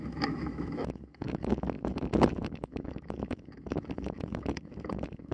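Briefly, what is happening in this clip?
Mountain bike ridden over rough ground, heard from a camera mounted on it: a steady rush of wind on the microphone with frequent sharp rattles and knocks.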